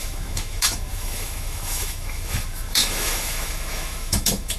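Low steady hum in a ferry's passenger cabin, with a few short sharp clicks, the loudest about three seconds in.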